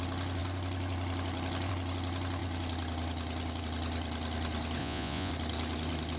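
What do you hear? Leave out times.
Dragster engine idling steadily as the car rolls slowly.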